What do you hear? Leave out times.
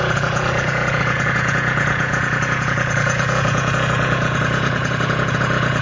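Honda Dio two-stroke scooter engine, tuned with a Polini Corsa cylinder kit, Malossi crank, Polini 24 PWK carburettor and Arrow expansion-chamber pipe, idling steadily through the exhaust.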